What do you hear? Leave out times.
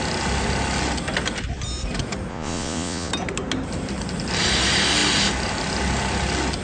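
Hikari automatic elastic-band joining sewing machine running through repeated cycles: a steady mechanical running noise.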